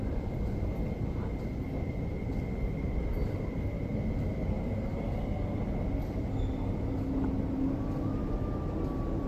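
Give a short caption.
MTR Tuen Ma Line train pulling out of an underground station platform behind the screen doors: a steady rumble of the train moving on the track.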